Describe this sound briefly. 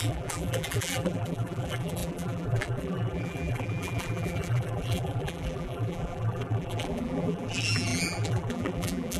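Heavy-weight paper being folded and creased by hand.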